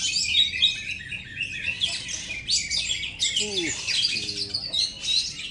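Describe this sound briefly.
Several caged oriental magpie-robins (kacer) singing at once: a dense, unbroken tangle of varied whistles and chirps.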